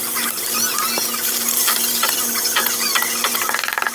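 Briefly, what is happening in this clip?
Pan drippings and oil sizzling in a frying pan, with many sharp crackles and spits as ketchup and sauces are poured into the hot fat.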